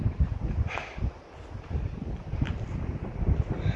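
Wind buffeting the microphone in uneven gusts, a low rumble that rises and falls, with a few brief scuffs or knocks.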